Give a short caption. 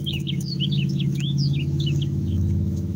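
Dog chewing prickly pear fruit, with faint crunches over a steady low hum.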